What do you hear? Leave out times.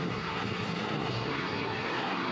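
Airbus A319's twin jet engines at takeoff power as it rolls, lifts off and climbs away: a steady loud roar with thin high whining tones over it.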